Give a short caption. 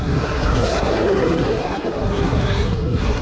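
Arrma Outcast 8S EXB RC truck's brushless electric drivetrain whining as it is driven off-road. The pitch rises and falls in short glides as the throttle is worked, over a constant rough noise.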